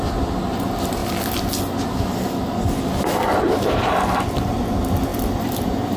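Clumpy foam-bead slime being squished and pulled by hand, with faint crackles. A single sharp knock comes a little past halfway, followed by about a second of rustling.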